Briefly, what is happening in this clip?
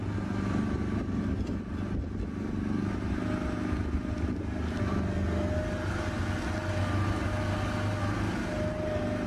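A yellow micro excavator's small engine running steadily while it digs soil, with a tone that comes and goes in short spells over the engine hum as the boom and bucket are worked.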